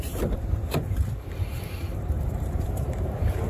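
Driver's door of a Dodge Journey being opened: two sharp clicks of the handle and latch, about half a second apart, over a steady low rumble of wind and traffic.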